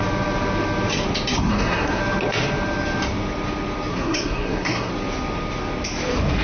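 Vertical plastic injection moulding machine running with a steady hum. Its clamp moves with a low rush about a second in and again near the end. Sharp metallic clicks and clinks come as the steel mould and the moulded cables are handled.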